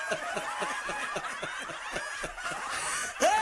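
Laughter: a quick run of short ha-ha sounds, about four or five a second. It stops shortly before a sudden loud sound with a rising pitch comes in near the end.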